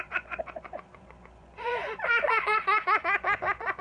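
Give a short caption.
A young child laughing hard in quick, high-pitched ha-ha-ha pulses.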